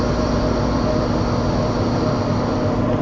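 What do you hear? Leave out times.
E-cigarette with a rebuildable dripping tank atomizer being drawn on.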